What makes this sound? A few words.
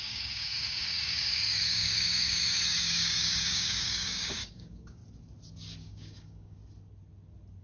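spray can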